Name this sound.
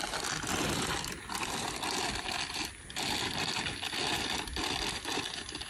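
rustling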